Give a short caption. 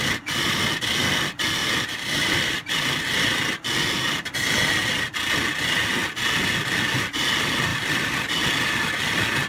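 Turning tool cutting into an old pine blank spinning on a wood lathe.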